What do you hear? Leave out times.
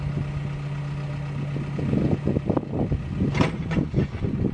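CAT 420F backhoe loader's diesel engine running while the loader arms and backhoe boom are worked, the engine and hydraulics getting louder in uneven surges under load.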